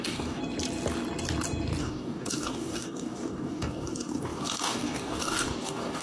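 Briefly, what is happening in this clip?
Close-miked chewing and biting of crunchy hard-shell tacos: irregular crisp crunches of the fried shell and wet mouth sounds, over a steady low hum.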